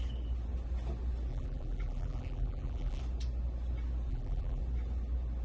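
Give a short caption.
Steady low rumble throughout, with faint scattered rustles and ticks from bed linen being handled.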